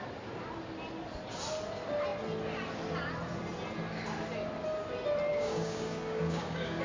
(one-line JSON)
{"title": "West Quay, Southampton, UK - 045 Shoppers, piano, M&S security alarm", "date": "2017-02-14 13:30:00", "latitude": "50.90", "longitude": "-1.41", "altitude": "16", "timezone": "GMT+1"}